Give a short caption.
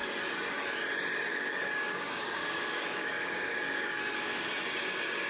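Hoover Convertible 589 upright vacuum cleaner running steadily, a high motor whine over a rushing air noise, as it is pushed over carpet.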